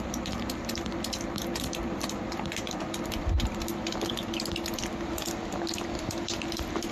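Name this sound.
clicks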